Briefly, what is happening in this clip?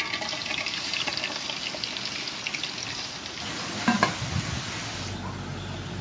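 Slab of pork sizzling and crackling in hot soybean oil in an aluminium pot as it is laid in to deep-fry.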